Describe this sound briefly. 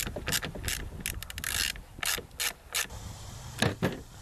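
Ratchet wrench clicking in short runs as a 10 mm bolt holding the melted plastic front cover on a Honda F22B1 VTEC cylinder head is backed out.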